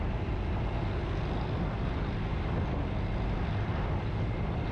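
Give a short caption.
Motorcycle engine running steadily while riding at cruising speed, under a constant rush of wind and road noise.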